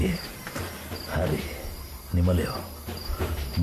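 Crickets chirping steadily in the background, short high chirps about twice a second, the night ambience of a radio drama scene. A few brief voice sounds break in.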